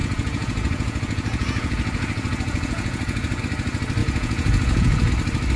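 A small engine idling steadily with a fast, even pulse, swelling a little louder about four and a half seconds in.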